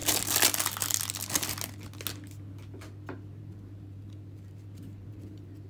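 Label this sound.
card pack wrapper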